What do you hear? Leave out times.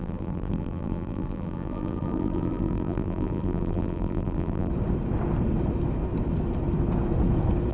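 Steady low rumble of a wheeled ride rolling along a paved path.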